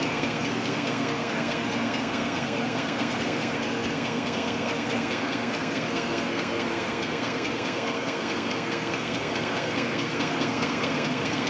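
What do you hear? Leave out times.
XY-OQ-7000K double-deck automatic serviette folding machine running at production speed: a steady, rapid mechanical clatter over a constant hum.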